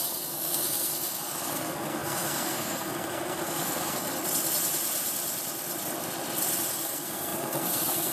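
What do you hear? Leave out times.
Small Chinese engine running steadily, driving a drum thresher as bundles of rice are fed into the spinning drum, with rushes of rustling and thrashing as the straw and grain are beaten off.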